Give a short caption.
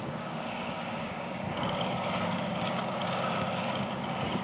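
Diesel engine sound for a scale model of a Monighan 10-W dragline, running steadily.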